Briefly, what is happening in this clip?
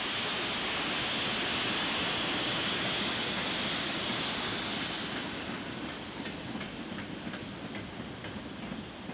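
Steam locomotive whistle sounding two long, steady blasts.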